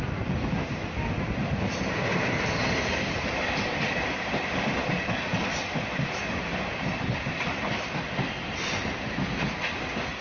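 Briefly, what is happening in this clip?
Suburban electric local train running on the rails, heard from inside a coach at the window: a steady rumble of wheels with irregular clatter as they cross rail joints and points.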